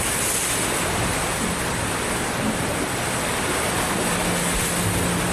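Small sea waves breaking and washing up a sandy beach: a steady rush of surf.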